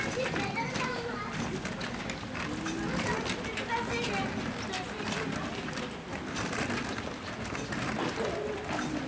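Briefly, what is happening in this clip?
Indistinct voices of children playing and people talking.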